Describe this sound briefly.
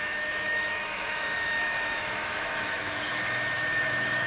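Electric rotary polisher whining steadily as its pad works polishing compound over car window glass.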